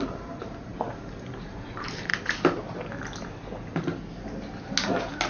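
Quick gulps and slurps of drink from small plastic cups, with scattered light clicks and taps as the cups are handled and put down.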